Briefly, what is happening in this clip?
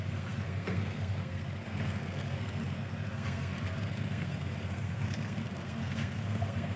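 Large passenger ship's engines running with a low steady drone.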